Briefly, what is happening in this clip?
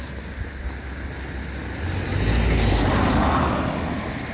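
A road vehicle passing by.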